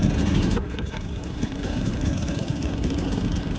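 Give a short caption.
Dirt bike engine running on a trail ride, its pitch rising and falling with the throttle.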